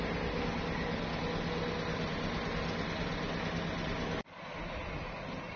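Steady mechanical hum and hiss of sawmill machinery running. It breaks off abruptly about four seconds in, then carries on a little quieter.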